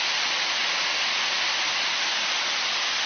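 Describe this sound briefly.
Steady rushing hiss of a waterfall pouring over rock slabs in white water.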